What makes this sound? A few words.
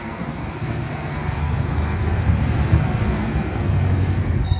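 bus engine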